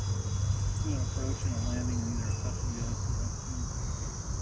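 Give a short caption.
Crickets chirring in a steady high-pitched drone over a low steady hum, with faint distant voices now and then.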